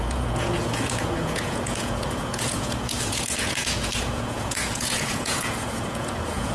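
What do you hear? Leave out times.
Sheet of stiff paper being handled and pressed by hand on a cutting mat.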